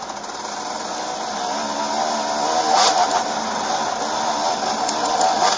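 2008 KTM 300 EXC's two-stroke single-cylinder engine revving up and down as the enduro bike is ridden along a dirt trail, with two sharp knocks about two and a half seconds in and again near the end.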